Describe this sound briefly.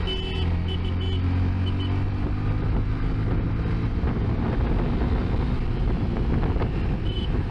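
Honda CBR 250R's single-cylinder engine heard from the rider's seat, its pitch rising and falling as the throttle is rolled on and off through the bends, over a steady rush of wind noise.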